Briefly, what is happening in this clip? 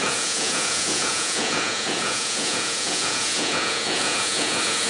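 Water hose spraying with a steady, loud hiss that swells and dips as the jet moves, over the regular pulsing of a running milking machine.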